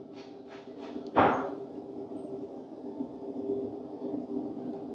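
A few faint clicks, then a single thud about one and a half seconds in, over a faint steady hum.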